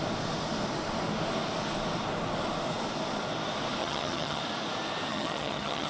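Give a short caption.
AgustaWestland AW139 helicopter's twin Pratt & Whitney PT6C-67C turboshaft engines running.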